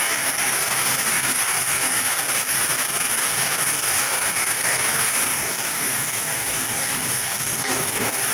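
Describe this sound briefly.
Thin besan sev strands deep-frying in hot oil in a kadai.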